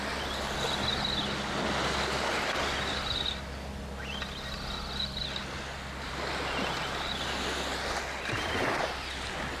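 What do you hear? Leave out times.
Small waves washing up a sandy beach, a steady hiss of surf.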